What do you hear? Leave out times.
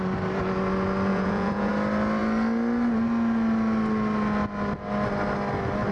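2021 Kawasaki Ninja 1000SX's inline-four engine and exhaust running at a steady cruise, the pitch rising and falling gently a few times with the throttle. Wind noise on the microphone runs underneath.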